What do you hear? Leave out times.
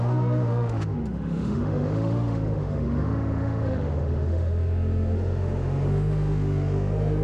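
Side-by-side engine idling steadily with one brief rev.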